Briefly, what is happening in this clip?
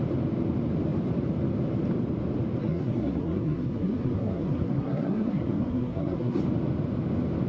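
Steady roar inside the cabin of a Boeing 737-900ER climbing after take-off: its CFM56-7B turbofans and the rush of air over the fuselage, heard from a window seat behind the wing, deep and unchanging.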